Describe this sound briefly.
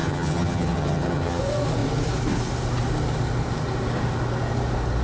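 Steady low drone of a Korean barbecue table grill's extraction hood, with a hiss of beef cooking on the grill and a few light taps of metal tongs as the slices are turned.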